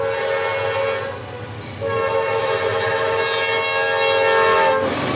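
Freight train's diesel locomotive air horn sounding for a grade crossing: a shorter blast, a short break, then a long blast of about three seconds, all on one multi-note chord. As the horn stops near the end, the noise of the passing locomotives takes over.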